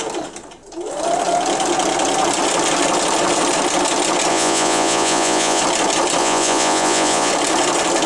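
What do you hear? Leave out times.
Domestic sewing machine free-motion stitching with a darning foot.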